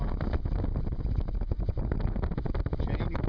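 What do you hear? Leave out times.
Loud, steady rumble of a car driving, heard from inside the cabin, with wind buffeting the microphone and many small clicks and knocks throughout.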